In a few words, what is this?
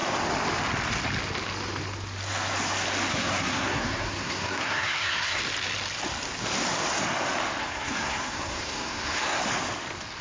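ocean waves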